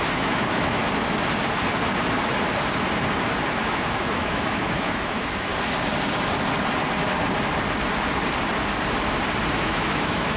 濱海林蔭大道, Xinwu Dist., Taoyuan City - Late at night on the beach
Late night beach, Sound of the waves, Zoom H2n MS+XY
Taoyuan City, Taiwan, September 2017